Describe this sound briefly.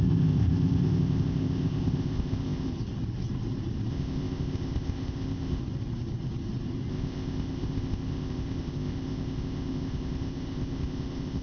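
Steady low cabin rumble of a Boeing 777-300ER in descent: airflow and engine noise heard from a window seat over the wing.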